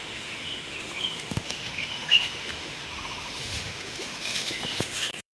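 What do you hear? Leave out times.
Small birds chirping in short twittering runs over a steady outdoor hiss.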